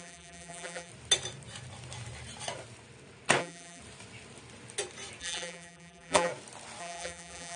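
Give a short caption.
Egg and paratha frying on a flat tawa with a faint sizzle, while a metal spatula scrapes and taps the pan, giving a few sharp clacks.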